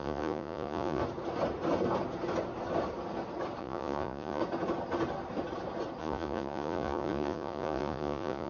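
Front-loading washing machine running, its drum turning slowly with wet laundry and making a steady mechanical whir with irregular clatter. The sound cuts off abruptly near the end.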